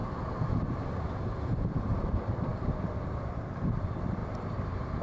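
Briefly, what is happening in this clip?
Heavy diesel hi-rail utility truck pulling away and driving off down the road: its engine and tyres run steadily under general road noise.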